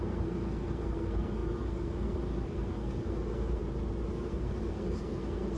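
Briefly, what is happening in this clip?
Low, steady vehicle rumble of engine and road noise.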